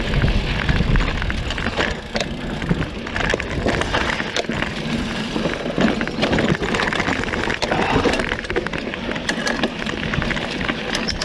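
Specialized Rockhopper hardtail mountain bike riding down a dirt singletrack: tyres rolling and crunching over the dirt, with a constant clatter of sharp rattles and clicks from the bike as it bounces over the rough trail.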